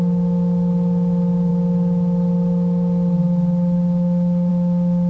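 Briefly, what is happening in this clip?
Organ holding soft, steady sustained notes.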